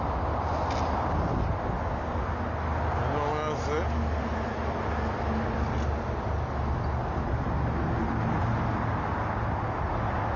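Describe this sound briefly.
Road traffic noise by a street: a steady low engine hum under a broad rushing noise.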